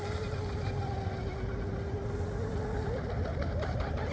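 Oxidean Scorpion RC outrigger boat's 4082 2000kV brushless motor running at speed across the water: a steady whine that dips slightly, then begins to climb in pitch near the end.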